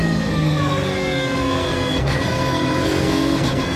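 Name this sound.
race car engine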